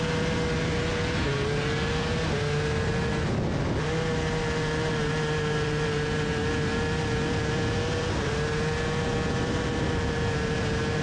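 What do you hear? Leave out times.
A micro sprint car's motorcycle engine, recorded on board, running flat out at high revs. The note holds nearly steady with a few brief dips in pitch, over a rough rush of wind and dirt noise.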